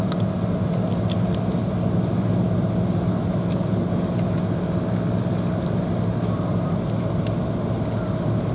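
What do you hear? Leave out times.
A steady low drone of an idling engine, unchanging throughout, with scattered faint high clicks of cats crunching dry kibble.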